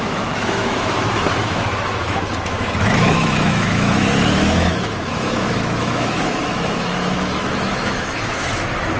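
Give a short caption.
Street traffic.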